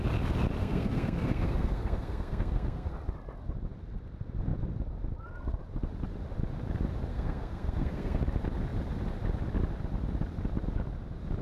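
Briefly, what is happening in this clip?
Airstream rushing over the microphone of a camera riding on a model aircraft in flight: loud, steady wind buffeting.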